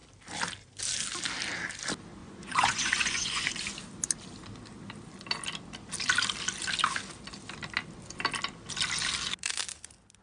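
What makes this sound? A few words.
slime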